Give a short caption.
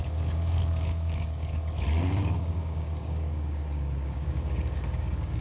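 Chevrolet Corvette C7 Stingray and McLaren 720S V8 engines idling side by side at a drag race start, with two short revs.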